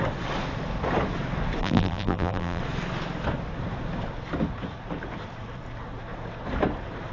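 Wind buffeting the microphone aboard a small boat at sea, over a low rumble and the wash of water, with a few short knocks on the boat, the loudest near the end.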